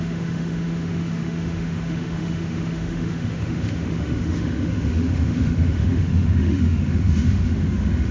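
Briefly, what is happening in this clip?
Jet airliner cabin noise while taxiing.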